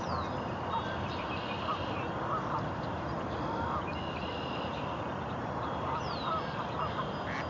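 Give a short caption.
Waterfowl calling on open water: a steady mix of short duck calls and honks throughout.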